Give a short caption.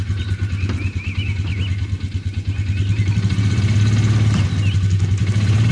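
Side-by-side utility vehicle's engine running.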